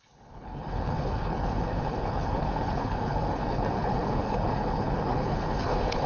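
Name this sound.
car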